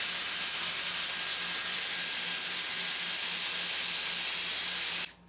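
Dyson Airwrap Multi-Styler Complete Long's curling barrel blowing air: a steady rush that cuts off suddenly about five seconds in as the styler is switched off.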